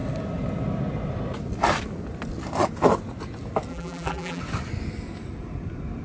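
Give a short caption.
Shuffling footsteps and clothing rustle on gritty concrete.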